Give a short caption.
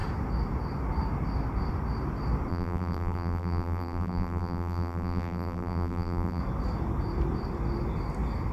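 Crickets chirping in a steady, high, pulsing rhythm over a constant low rumble.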